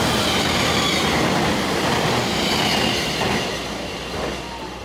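Long passenger train passing through a station at speed: a loud, steady rush of wheels on rail with a thin high squeal at times. It fades away from about three and a half seconds in as the train draws off.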